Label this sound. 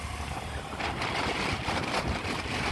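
motor scooter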